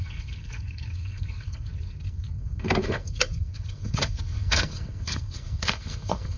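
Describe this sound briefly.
Water trickling from a plastic barrel's tap into a plastic jug.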